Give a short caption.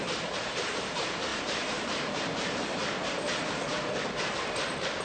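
Narrow-gauge wooden passenger coaches of a steam train rolling past close by, their wheels rumbling on the rails with a quick, steady rhythm of clicks.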